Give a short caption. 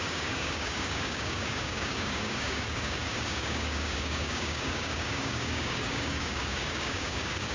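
A steady, even hiss with no separate events in it.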